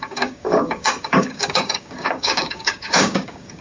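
Irregular small metallic clicks and scrapes as the end of a mower's clutch/brake cable is worked by hand back into the slotted hole of its steel bracket, with a sharper click about three seconds in.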